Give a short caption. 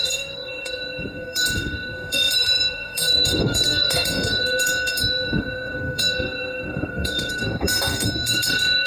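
Korean temple wind bell (pungyeong), a metal bell whose clapper hangs a fish-shaped wind sail, struck again and again in irregular clusters as the wind swings the fish, its ringing hanging on throughout. Gusts of wind rumble underneath, swelling and dying away several times.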